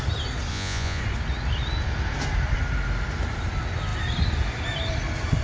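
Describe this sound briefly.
Electric suburban train on the tracks: a steady low rumble.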